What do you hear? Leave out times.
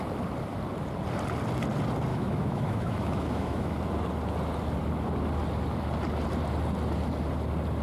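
Low steady drone of a passing bulk carrier's engine over rushing water from her bow wave and wind on the microphone, with a few brief louder swooshes.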